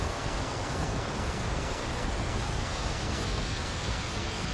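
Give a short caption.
Waterfall pouring down a rock face into a pool close by: a loud, steady rush of falling water.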